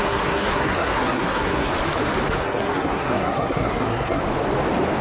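Fast, swollen river riffle rushing steadily, its flow running high with snowmelt.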